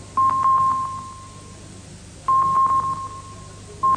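Naval sonar pings: three pings about two seconds apart, each a single clear high tone that starts with a brief clicking and then fades away.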